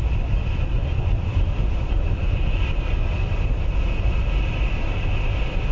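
A steady low rumble with a faint hiss above it, even throughout, with no distinct events.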